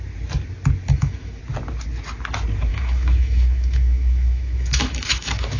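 Clear plastic sleeve pages of an A5 six-ring photocard binder being handled and turned: faint, scattered light clicks and taps, with a busier cluster of crinkly plastic clicks near the end.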